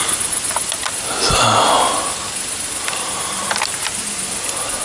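A person's soft breathing, with a louder sigh-like exhale about a second in, and several sharp clicks scattered through.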